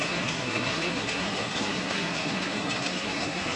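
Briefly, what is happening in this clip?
Case IH 1480 combine with its threshing drives and newly replaced feeder-house belts switched on for a test.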